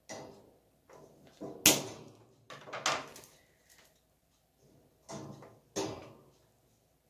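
A scattered series of sharp clicks and short metallic rattles: scissors snipping the tail off a nylon zip tie and black steel wire grid panels of a storage-cube system being handled and knocked together. The sharpest, loudest click comes a little over one and a half seconds in.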